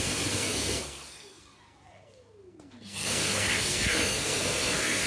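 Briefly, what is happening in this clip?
Dyson Airblade dB (AB14) hand dryer blasting air with a thin high whine over the rush, triggered by a hand in the slot.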